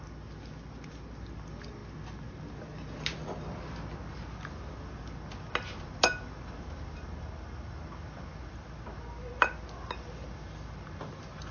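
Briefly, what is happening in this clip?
Raw chicken pieces being dipped by hand in a china bowl of beaten egg: faint wet handling and a few light clinks against the bowls.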